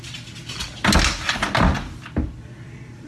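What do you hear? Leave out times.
Dogs jumping and landing close by: a series of sharp thuds and knocks.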